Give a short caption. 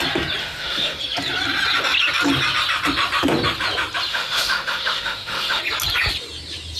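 Budgerigars chirping and chattering in a stream of short, high chirps.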